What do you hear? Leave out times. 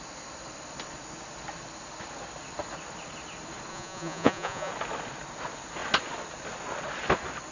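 Insects buzzing in a steady, high-pitched drone, with scattered clicks and knocks throughout.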